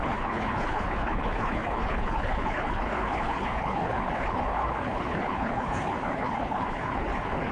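A distant emergency vehicle siren, its pitch swinging quickly up and down and fading near the end, over the steady hum of city traffic.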